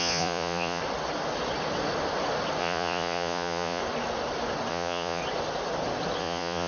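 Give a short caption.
Outdoor bush ambience: a steady rushing background noise with short bird chirps scattered through it and a faint, high, steady tone.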